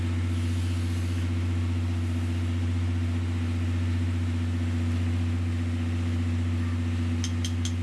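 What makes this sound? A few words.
diesel engine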